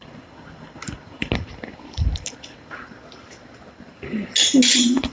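Kitchen handling noises around a steel plate of stuffed bitter gourds: a few light clicks and taps, a soft knock, then a louder clatter about four and a half seconds in.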